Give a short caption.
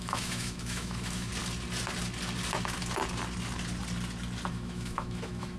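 Scattered small clicks and rustles of hands working a wire fid and folded release line through the core of braided Dyneema rope, over a steady low hum.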